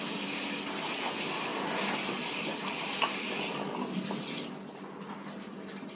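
Steady running water, like a tap left on, that stops about four and a half seconds in, over a faint low hum.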